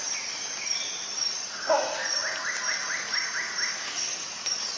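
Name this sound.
hornbill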